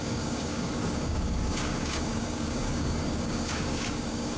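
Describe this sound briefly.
SMT pick-and-place machine running.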